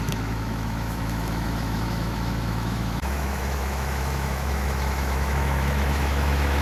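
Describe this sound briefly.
Farm tractor's engine running steadily while it drags a felled live oak tree on a chain.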